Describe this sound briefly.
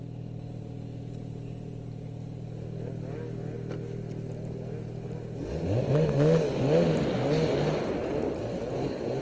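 Snowmobile engine idling steadily.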